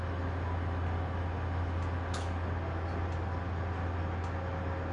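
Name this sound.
diesel engine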